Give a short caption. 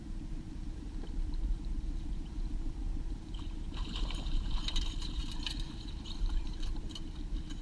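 A small outboard motor runs steadily at trolling speed.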